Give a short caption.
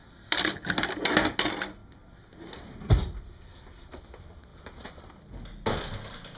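Rummaging through kitchen drawers and cabinets: a run of clatters and knocks.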